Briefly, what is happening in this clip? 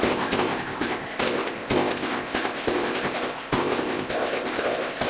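Fireworks display fired close by: rapid, near-continuous volleys of bangs and crackling from aerial shells bursting overhead.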